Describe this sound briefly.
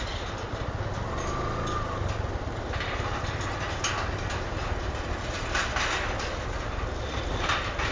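Motorcycle engine running steadily at low speed while crossing a metal-decked suspension bridge, with the deck slats rattling and clattering under the tyres several times along the way.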